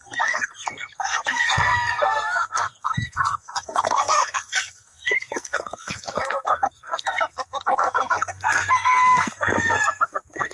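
A flock of chickens clucking busily at close range, with a rooster crowing twice: once about two seconds in and once near the end.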